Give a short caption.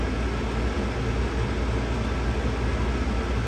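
Steady background hiss with a low hum underneath, unchanging room tone with no distinct events.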